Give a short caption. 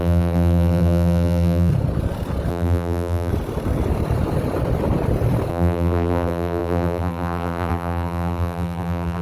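Italika FT150 motorcycle's single-cylinder engine running under way.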